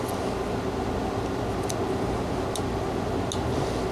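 Whittling knife cutting into a small piece of wood: three short faint ticks in the second half as the blade takes off small bits, the last the loudest, over a steady low hum.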